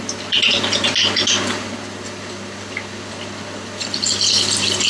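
Hands being washed under a kitchen tap: water splashing and dripping in short bursts, a quieter pause in the middle, then more splashing near the end.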